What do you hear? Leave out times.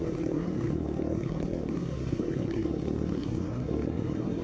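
Yamaha 250 cc single-cylinder dirt bike engine under race load, revving up and dropping back over and over as the throttle is worked.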